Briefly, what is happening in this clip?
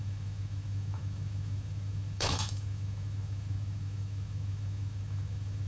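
Side cutters snipping through solid-core Cat6 copper conductors.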